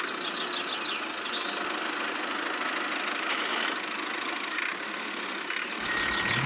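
Tractor engine sound running steadily with a rough clatter as a toy tractor drives, rising briefly in pitch near the end.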